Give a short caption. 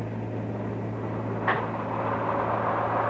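Steady drone of a C-130 Hercules's turboprop engines running on the ground, with a constant low hum.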